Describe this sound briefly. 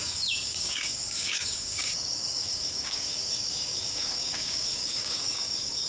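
A steady, high-pitched insect chorus.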